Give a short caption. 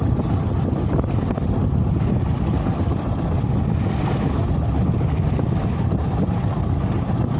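Small open fishing boat's engine running steadily while underway, with water rushing along the hull.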